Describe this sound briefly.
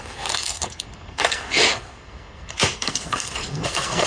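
Packaging of a boxed party-popper assortment being cut open with a knife and torn.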